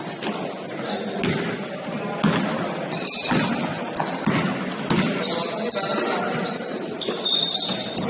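A basketball being dribbled on a gym floor, bouncing roughly once a second, with sharp high squeaks about three and a half seconds in and again near the end.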